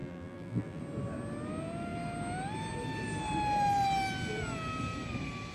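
Foam RC plane's motor and propeller whining in flight. The pitch climbs about two and a half seconds in, is loudest about a second later, then slides down as the plane passes.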